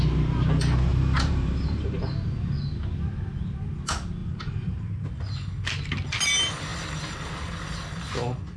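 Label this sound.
wrench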